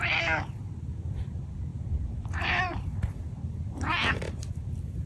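A domestic cat meowing three times in short calls, the second and third closer together.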